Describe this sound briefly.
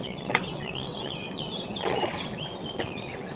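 Several small birds chirping and singing over a steady, faint outdoor background noise, with a few soft knocks along the way.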